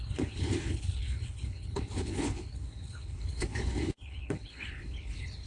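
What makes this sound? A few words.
hoe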